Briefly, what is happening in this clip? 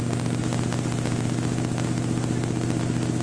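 Motorboat engine pulling a water skier at a steady speed, a constant drone with no change in pitch, over a steady hiss of water and wind.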